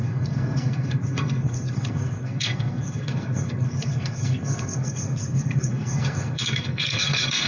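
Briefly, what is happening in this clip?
Small hand ratchet wrench clicking fast in three runs.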